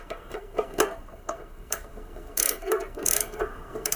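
Socket ratchet clicking in short, irregular strokes as the front brake caliper bolts are tightened down, with denser runs of clicks about two and a half and three and a quarter seconds in.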